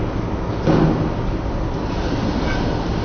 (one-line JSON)
{"title": "porto, r. de passos manuel - maus habitos, roof", "date": "2010-10-11 17:45:00", "description": "maus habitos, location of the futureplaces festival, roof terrace, preparations, ventilation", "latitude": "41.15", "longitude": "-8.61", "altitude": "100", "timezone": "Europe/Lisbon"}